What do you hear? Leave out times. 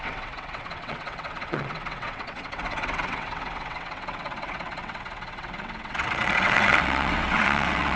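SAME Commando tractor's diesel engine running steadily.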